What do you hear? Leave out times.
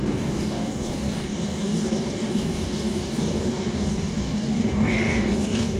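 Steady low rumble of road traffic.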